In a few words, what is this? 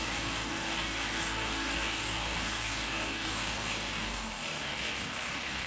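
tractor engine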